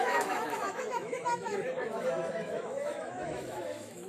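Several people talking at once: overlapping, indistinct chatter of a small crowd.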